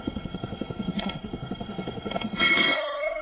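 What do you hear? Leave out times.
CH-47 Chinook's tandem rotors chopping in a fast, steady beat as it flies overhead.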